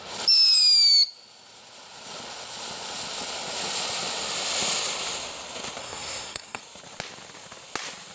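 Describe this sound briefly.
Nico Mini Chuku Chuku ground fountain burning.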